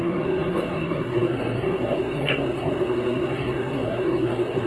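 Steady low electrical hum of room tone, with one faint short click about two and a half seconds in.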